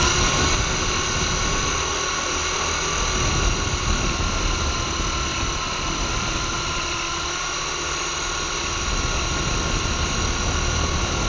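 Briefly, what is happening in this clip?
Syma S022 Chinook toy R/C helicopter in flight, its small electric motors and rotors whining steadily at close range, the pitch wavering slightly, over a low rumble of air.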